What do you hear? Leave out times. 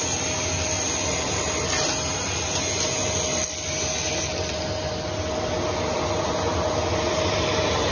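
Vacuum cleaner running steadily with a faint steady whine from its motor. Debris from the carpet crackles and clicks now and then as it is sucked up.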